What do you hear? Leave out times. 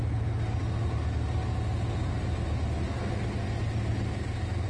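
Several Norfolk Southern diesel-electric locomotives passing close by at the head of a freight train, their engines running with a deep, steady rumble along with wheel and rail noise.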